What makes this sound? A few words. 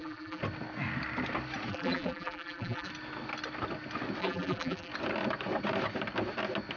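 cockpit handling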